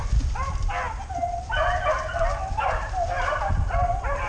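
Hunting dogs baying on a rabbit chase: repeated drawn-out calls that overlap, as from several dogs, growing denser after about a second and a half.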